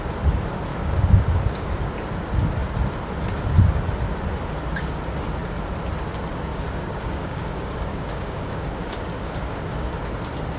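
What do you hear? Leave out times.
Steady outdoor background noise.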